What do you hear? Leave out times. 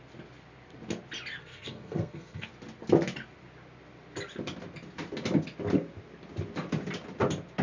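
A cat's paws and claws scrabbling and skidding on an empty bathtub while it bats a small dog toy about, with quick scratches and knocks of the toy against the tub.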